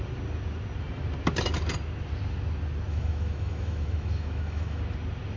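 A quick run of sharp metallic clinks, about half a second long and a little under one and a half seconds in, from a hand tool working a bolt on the open top of the engine, over a steady low hum.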